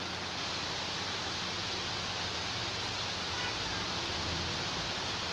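Steady rushing of floodwater from an overflowing drain, an even, unbroken hiss.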